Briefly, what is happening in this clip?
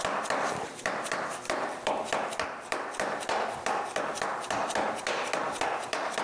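Red soft-faced mallet tapping a ball bearing into its bore in the lathe's gearbox case.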